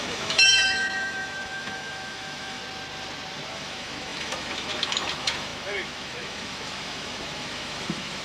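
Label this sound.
signal bell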